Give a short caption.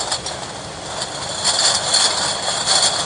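Bottle-cleaning machinery in a milk bottling plant running with a continuous dense clatter of many small irregular clicks over a steady mechanical noise.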